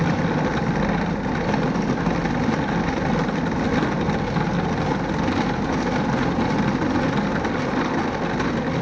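Food processor motor running steadily as it kneads brioche dough, the stage where the dough comes together into a ball; the motor cuts off abruptly near the end.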